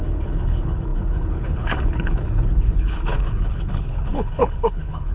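Steady low road and engine rumble heard inside a moving car, with a few sharp clicks about one and a half seconds in and a brief voice near the end.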